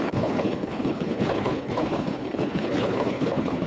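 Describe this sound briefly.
Seibu 40000 series electric train pulling away from a station: its Toshiba IGBT-VVVF inverter and permanent-magnet synchronous motors whine in tones that climb in pitch as it accelerates.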